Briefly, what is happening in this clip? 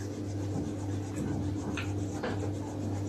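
Pencil scratching faintly on paper as a drawing is sketched and shaded, with a few light taps.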